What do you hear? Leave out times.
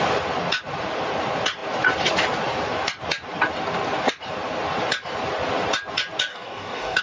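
Hand hammer striking red-hot iron on an anvil, each blow a sharp metallic clink.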